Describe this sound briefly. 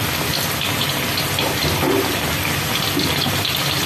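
Chicken pieces deep-frying in hot oil in a wok: a steady sizzle full of small crackles and pops.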